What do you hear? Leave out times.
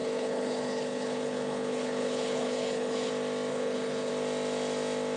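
Rancilio Silvia espresso machine's vibratory pump running steadily, a loud even buzz, while pulling a double espresso shot. The shot is running very slowly, with the pump pushing water through coffee ground too fine.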